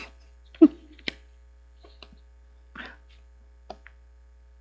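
A quiet pause with a few short scattered sounds: a brief throat sound about a second in, a couple of light clicks, and a short breathy noise near the middle.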